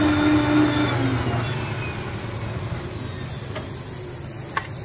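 Sujata mixer-grinder motor running at speed blending fruit juice, switched off about a second in and spinning down with a falling whine. A single sharp click comes near the end.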